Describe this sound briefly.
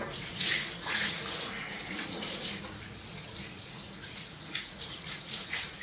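Water from a handheld sink sprayer hose spraying onto a wet kitten and splashing into the sink basin, a continuous hiss whose splatter rises and falls as the spray moves over the animal.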